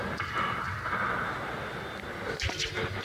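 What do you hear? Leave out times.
Footsteps on a hard floor.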